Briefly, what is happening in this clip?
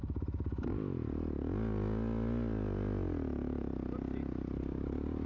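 Honda CRF450R four-stroke single-cylinder dirt bike engine running and revving while riding through sand.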